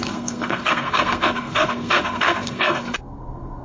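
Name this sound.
dog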